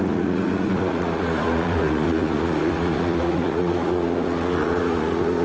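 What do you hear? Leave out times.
Speedway motorcycles racing, their single-cylinder engines running hard and rising and falling in pitch as they go round the track.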